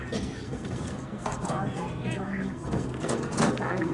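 Indistinct voices of spectators and players calling out across an outdoor sports field, with a few brief knocks over a low steady hum.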